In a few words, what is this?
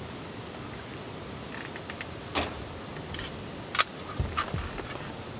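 clinking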